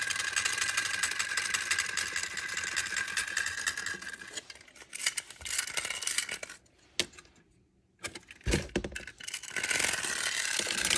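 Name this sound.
wind-up toy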